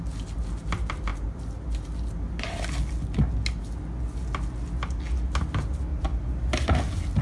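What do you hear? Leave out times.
Hands squishing and patting a moist ground-meat and herb stuffing, scooping it out of a bowl and pressing it onto a raw chicken.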